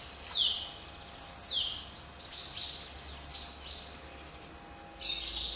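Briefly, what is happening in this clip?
Songbirds singing.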